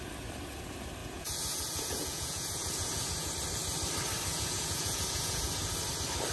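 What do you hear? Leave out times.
A whole fish simmering in red chili sauce in a steel wok, with a steady hiss of bubbling and steam.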